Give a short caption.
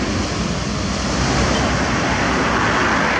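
Heavy diesel trucks running on a road, a steady engine drone with traffic noise.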